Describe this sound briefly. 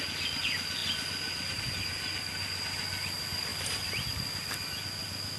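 A steady, high-pitched insect trill over faint outdoor hiss, with a few faint clicks.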